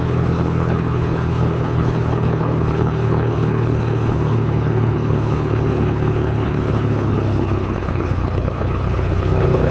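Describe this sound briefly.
KTM 1290 Super Duke GT's V-twin engine under way.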